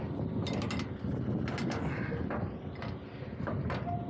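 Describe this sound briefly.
Steel wire-rope cables and chain being pulled and handled along a trailer's steel side rail, giving irregular clusters of metallic clinks, rattles and scrapes.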